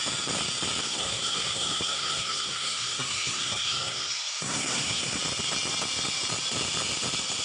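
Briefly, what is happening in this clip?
Enka Slim (LY-S1004) angle grinder grinding steel weld beads flat: a continuous loud, high grinding whine of the abrasive disc on the metal. The sound eases off briefly a few times as the disc's contact with the work lightens.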